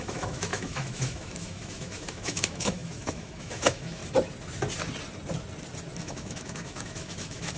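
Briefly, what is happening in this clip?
Knife blade scraping scales off a grouper's skin, in irregular rasping strokes with scattered clicks.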